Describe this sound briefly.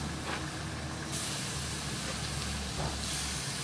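Pork pieces simmering in sauce in a plow-disc pan over a wood fire: a steady hiss.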